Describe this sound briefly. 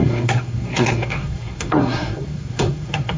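Scattered light clicks and knocks of a wooden board being handled on a band saw table and of the saw's blade guard being adjusted.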